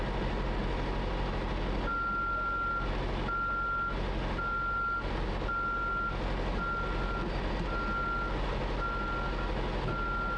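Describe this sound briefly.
Semi-truck diesel engine idling steadily.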